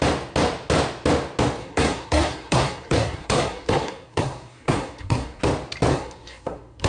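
Metal meat mallet pounding chicken thigh meat through plastic wrap on a plastic cutting board: steady blows about three a second, flattening the meat thin for schnitzel.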